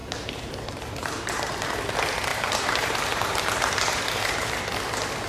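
Audience applause: a few scattered claps at first, then a fuller round of clapping from about one and a half seconds in that swells and then thins out near the end.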